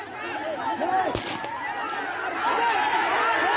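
A crowd of men shouting and yelling over one another, with one sharp bang about a second in.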